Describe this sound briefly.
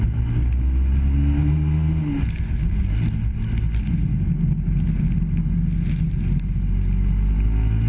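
Onboard sound of a Biland SA250 kart's four-stroke engine racing on a wet track. The engine pitch climbs steadily under acceleration and drops suddenly when the throttle comes off, several times.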